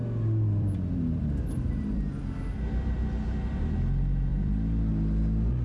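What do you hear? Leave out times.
Lamborghini Gallardo Super Trofeo race car's V10 engine heard from inside the cabin at low speed. The revs rise and fall repeatedly.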